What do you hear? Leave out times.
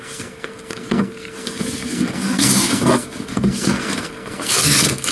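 Cardboard being handled: a printed toy box is turned, slid and pried open inside a corrugated shipping carton, giving irregular rustling, scraping and tapping, with a faint steady hum underneath.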